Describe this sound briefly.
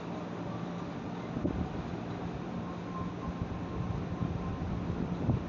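Electric commuter train pulling out of a station and running past.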